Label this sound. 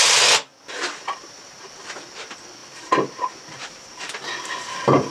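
shelf bracket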